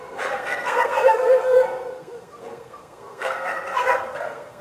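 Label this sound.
dog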